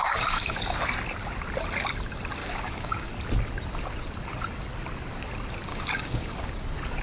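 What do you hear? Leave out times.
Gentle surf on a beach.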